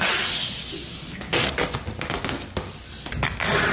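Protective plastic film being peeled off an LG refrigerator's door: a crackling, rustling tear that comes in several pulls, with sharp crackles.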